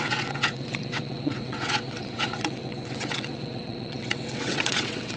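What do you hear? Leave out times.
Irregular crunches and scrapes as a green stick is pushed and dragged through ash and charred stump wood, over the steady idle of a tractor engine.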